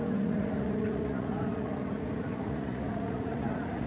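Steady running noise of a suburban electric train heard from inside a carriage: the rumble of wheels on the rails with a low steady hum, and passengers' voices in the background.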